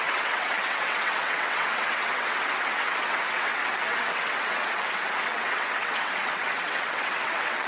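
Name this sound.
applause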